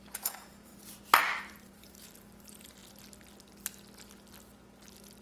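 Chopsticks clicking and knocking against a ceramic bowl of noodles: a few light taps, with one sharp, louder knock about a second in. A faint steady hum runs underneath.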